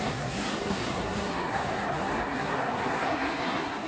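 Loud, steady fairground din: a continuous rumble of ride machinery mixed with the noise of the crowd, with no single event standing out.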